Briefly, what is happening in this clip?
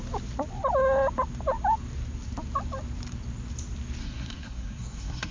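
Domestic hens clucking.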